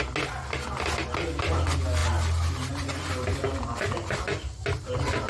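Hands patting and pressing a sesame mixture flat on a metal tray, giving irregular sharp taps and slaps, several a second, with voices in the background.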